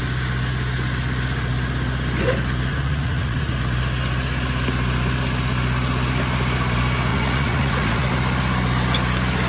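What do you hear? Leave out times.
Diesel engine of heavy earthmoving machinery running steadily at a constant speed, a low even drone.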